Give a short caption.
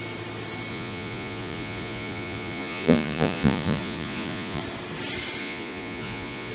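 1997 Nakamura-Tome TW-10MM CNC lathe running with coolant spraying: a steady mechanical whir with a high whine.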